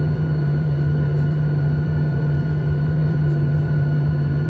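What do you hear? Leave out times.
Cabin noise of a Boeing 737 taxiing after landing, engines at idle: a loud, steady drone with a strong low hum and several faint high whines over it.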